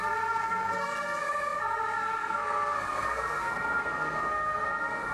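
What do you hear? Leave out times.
Several fire engines' two-tone sirens (German Martinshorn) sounding at once, their alternating high-low notes overlapping out of step.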